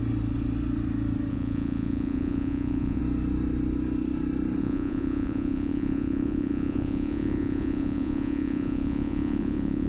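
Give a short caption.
CFMoto CForce 450L ATV's single-cylinder engine running steadily under way.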